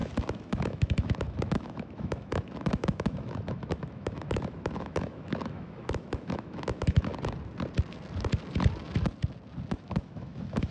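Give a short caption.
Aerial fireworks display: a dense, unbroken run of bangs and crackling as shells burst overhead.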